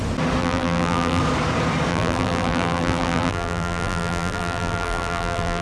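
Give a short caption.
Heavy crane truck's engine running steadily, with a faint high whine above it.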